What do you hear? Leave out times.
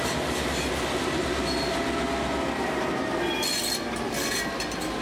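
Diesel-electric freight locomotives X45, G533 and T409 of an oil train approaching and passing at low speed: a deep engine rumble with whining tones that slowly rise and fall.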